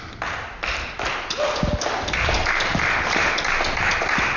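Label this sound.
applause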